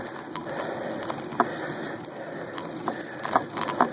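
Steady noise of a bicycle climbing slowly up a steep asphalt grade, picked up by a phone microphone mounted on the handlebars, with a few sharp knocks: a spare battery dangling from the handlebars bumping. One knock comes a little over halfway through and three more close together near the end.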